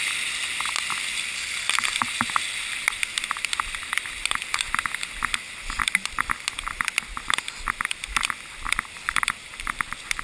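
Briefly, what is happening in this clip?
Raindrops tapping irregularly on the camera body and microphone, many sharp ticks over a steady hiss.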